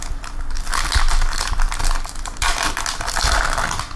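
Plastic foil wrapper of a 2019 Bowman baseball card pack crinkling as it is torn open and the cards pulled out, in two spells of crinkling, the second louder, about a second and about three seconds in.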